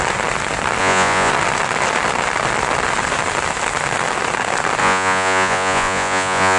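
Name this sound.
rain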